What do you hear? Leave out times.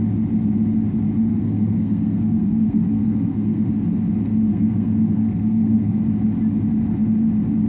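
Cabin noise of a Boeing 777-300ER taxiing with its GE90-115B engines at idle thrust: a loud, steady low drone with faint steady tones above it, holding even throughout with no spool-up.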